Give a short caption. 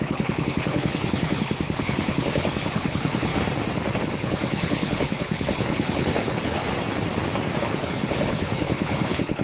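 Large table-mounted circular saw ripping a long wooden beam lengthwise, the blade cutting steadily through the wood over the steady drone of the machine driving it, with no pause in the cut.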